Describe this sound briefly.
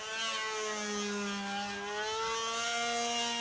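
Control-line model airplane's motor and propeller running at full power as it circles.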